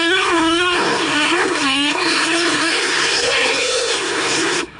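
A small electric motor spinning a rubber sewing-machine friction wheel while 150-grit sandpaper is pressed against the rim, sanding down the flat spot left by storage against the hand wheel. A steady motor tone runs under a whine whose pitch wavers up and down as the pressure changes, and it cuts off suddenly near the end.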